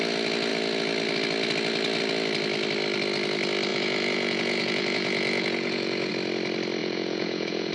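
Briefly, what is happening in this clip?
Zenoah two-stroke chainsaw engine running steadily without cutting.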